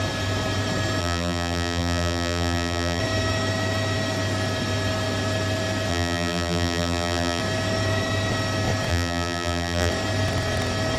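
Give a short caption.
Steady low electrical hum with several faint, unchanging higher tones above it.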